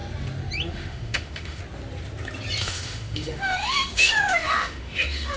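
A parrot calling: a short rising call about half a second in, then a loud cluster of squawky rising-and-falling calls from about three and a half seconds in.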